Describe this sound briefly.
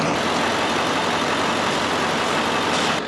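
Idling truck engines running steadily with street background noise, in several short takes that change abruptly in level.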